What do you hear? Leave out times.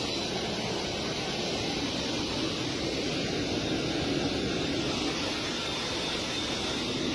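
Military transport jet's turbofan engines running close by: a loud, steady rush with a faint high whine that slowly shifts in pitch.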